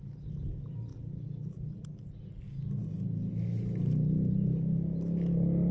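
Soft rustling and faint clicks of fresh St John's wort sprigs being handled and pressed into a glass jar, over a steady low hum that grows louder about halfway through.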